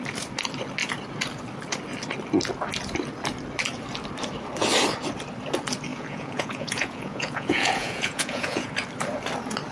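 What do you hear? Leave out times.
Eating sounds from two people eating paratha and potato curry by hand: chewing and wet mouth clicks, with flatbread being torn and occasional light taps, irregular throughout, over a steady low hum.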